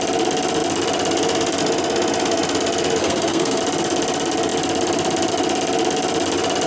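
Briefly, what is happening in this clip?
Film projector running steadily, its mechanism making an even, unchanging mechanical noise with a faint steady hum, and no soundtrack heard over it.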